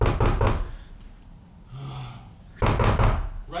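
Knocking on a door: three quick raps, a pause of about two seconds, then three more raps.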